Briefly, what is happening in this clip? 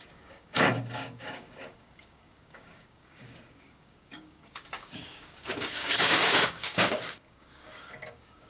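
Metal parts of a homemade roller-bearing blade guide assembly handled and fitted to a bandsaw.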